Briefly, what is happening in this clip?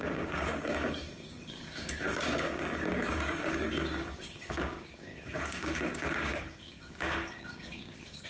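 Rustling and light plastic knocks as kittens play at a plastic ball-track cat toy with a cardboard scratch pad.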